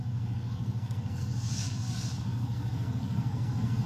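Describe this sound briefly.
Diesel-electric locomotive of the Nilsagar Express drawing near and passing.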